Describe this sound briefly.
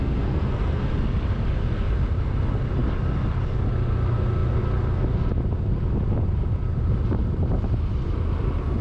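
Motorcycle engine running on the move, its note shifting a few times with the throttle, over a steady rush of wind and road noise.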